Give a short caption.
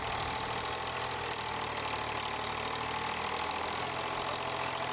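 Eicher 485 tractor's three-cylinder diesel engine running under heavy load while pulling a trailer heaped with soil, so loaded that the front wheels lift off the ground. The engine note is steady and loud, rising and falling slowly in pitch.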